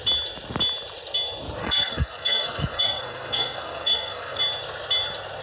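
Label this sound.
crossing bell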